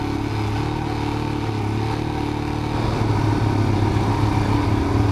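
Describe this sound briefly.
Royal Enfield Himalayan's single-cylinder engine running steadily as the bike is ridden along a rough dirt track.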